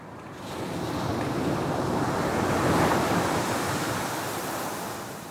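Ocean surf: a wave breaking and washing up a sandy beach, rising to its loudest about halfway through and then ebbing away.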